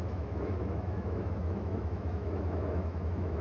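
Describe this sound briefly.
Metro-Cammell M-Train subway car running through a tunnel, heard from inside the car: a steady, loud low rumble of wheels and running gear on the rails, growing gradually louder.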